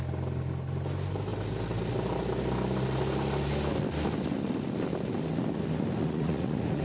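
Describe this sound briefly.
Light aircraft's piston engine and propeller running loudly and steadily, heard inside the cabin as an even hum with a few steady engine tones.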